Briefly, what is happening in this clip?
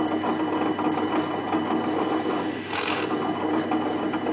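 Bosch PMR500 trim router in a router table spinning down after being switched off.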